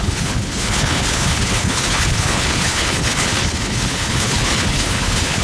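Heavy rain pelting the roof and windshield of a truck, heard from inside the cab: a dense, steady hiss over a low rumble.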